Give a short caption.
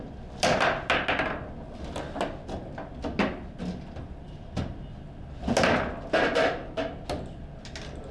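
Foosball table in play: the ball struck by the plastic players and the rods banging against their stops, heard as sharp clacks and knocks in quick irregular clusters of a few strikes each.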